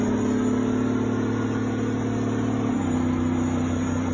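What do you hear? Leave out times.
Semi-truck's diesel engine held at high revs during a burnout, the rear drive wheels spinning in place.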